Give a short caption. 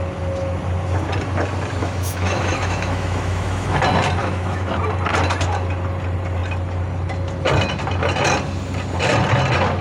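Hydraulic excavator's diesel engine running steadily while it digs and loads soil into a dump truck.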